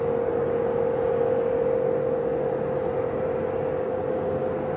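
Fishing tug's engine running steadily as the boat motors along, a constant drone with one held tone.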